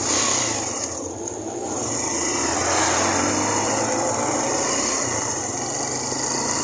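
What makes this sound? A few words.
motorcycle engine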